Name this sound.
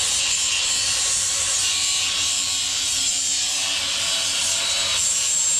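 angle grinder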